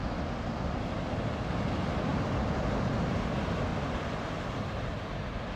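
Ocean surf washing in, a steady rushing that swells about two seconds in and eases off again.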